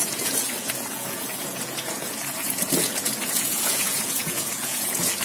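Washed, wet rice poured from a plastic colander into a pot of tomato sauce and pushed out by hand: a steady rushing pour of grains, full of small ticks.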